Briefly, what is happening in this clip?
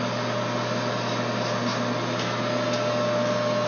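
Corded electric hair clippers running with a steady buzzing hum as they cut hair close to the scalp.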